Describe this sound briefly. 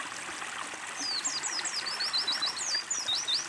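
Steady running water of a stream trickling and splashing.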